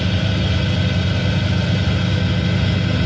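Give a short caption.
Air assist pump of an xTool M1 laser running with a steady hum.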